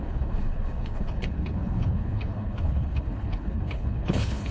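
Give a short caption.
Steady low rumble inside a car driving slowly on a snow-covered road, with engine and tyre noise.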